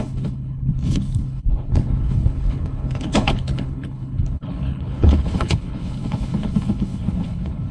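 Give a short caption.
Volvo 240 being handled: keys jangling and sharp clicks and knocks from the door lock, handle and door.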